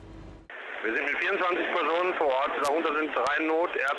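A man speaking over a telephone line, his voice thin and cut off above the middle range, starting just under a second in after a moment of low background rumble.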